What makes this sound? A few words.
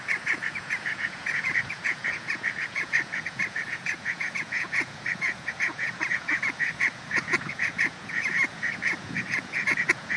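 waterfowl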